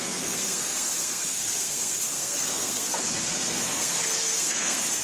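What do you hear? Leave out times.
Steady machine noise with a high hiss from a large horizontal stator coil winding machine running on a factory floor, with no distinct rhythm and a couple of mild swells in level.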